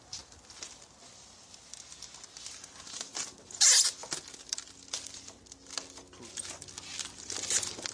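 Vinyl wrap film crackling and rustling as the torn sheet is handled, with many small crackles and a louder rustling burst about three and a half seconds in.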